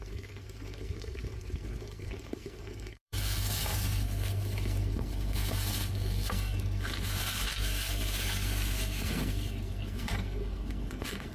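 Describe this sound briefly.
A cleaver chopping fresh greens on a round wooden chopping block.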